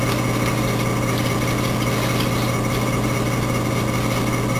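Steady low hum with a faint higher whine above it, unchanging and with no sudden sounds.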